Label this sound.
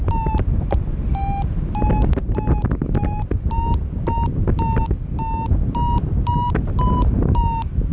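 variometer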